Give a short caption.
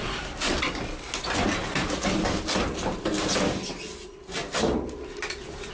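Sheet-metal outer case of an old window air conditioner being slid and lifted off its chassis: irregular metal knocks, clunks and scraping throughout.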